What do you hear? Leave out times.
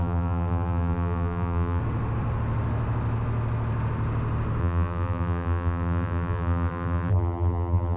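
A fishing boat's inboard diesel engine running with a loud, steady low drone. Its pitch and tone shift abruptly several times.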